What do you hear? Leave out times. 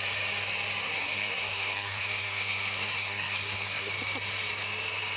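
Electric countertop blender running steadily at full speed, churning a thick load of ice cream and milk into a smoothie.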